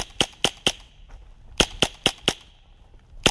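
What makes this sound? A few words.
airsoft gun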